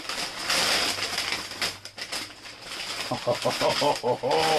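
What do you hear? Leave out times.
Crumpled packing paper crinkling and rustling as it is pulled out of a cardboard box by hand.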